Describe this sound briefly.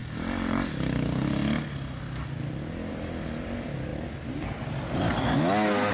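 Enduro dirt bike engines revving hard in repeated bursts of throttle as riders climb a slippery muddy slope, the pitch rising and falling with each burst over a steady engine hum underneath.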